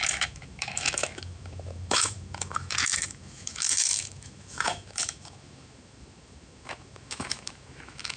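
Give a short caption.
Small decorations (foam beads, sequins and glitter) being tipped out of a silicone pop-it purse onto slime in a glass dish.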